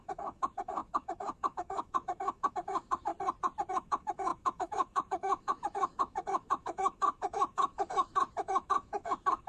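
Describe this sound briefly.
Chukar partridge calling.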